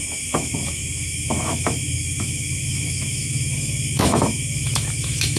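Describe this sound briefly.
Soldering tools handled on a workbench while desoldering a mouse's button switch.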